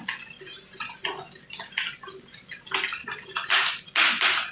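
Fried rice sizzling and crackling in a non-stick frying pan while it is stirred with a metal spatula, with irregular small scrapes and clicks. A couple of louder sharp sounds come about four seconds in.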